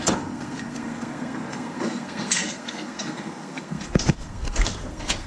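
Scattered metallic clicks and ticks as the 17 mm caliper bracket bolts are fitted and tightened on a 2010 Honda Civic's front steering knuckle, the clicks coming thicker near the end.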